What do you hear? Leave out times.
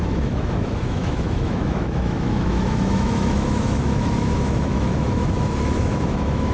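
Onboard sound of a go-kart being driven around a track: a loud steady rumble with the motor's pitch rising and falling as it speeds up and slows for corners.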